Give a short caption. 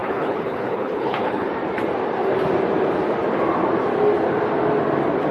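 Steady, echoing rumble of ocean surf inside a sea cave.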